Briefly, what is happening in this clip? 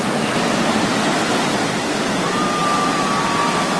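Ocean surf breaking and washing up onto a sandy beach, a steady rushing noise that swells gently.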